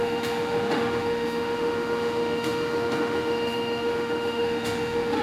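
Large stationary engine running: a steady mechanical hum made of several held tones, with sharp clicks or knocks at uneven intervals, roughly one a second.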